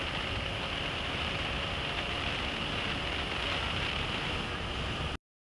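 Steady rush of wind over the microphone of a riding scooter at speed. It cuts off abruptly about five and a half seconds in.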